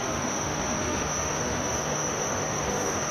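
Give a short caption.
Insects chirring in a steady, continuous high-pitched trill, over a faint, even background rumble.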